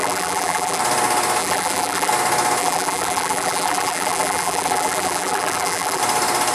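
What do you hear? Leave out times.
Film projector running.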